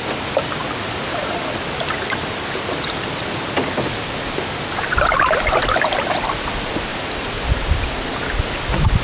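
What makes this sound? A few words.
canoe paddle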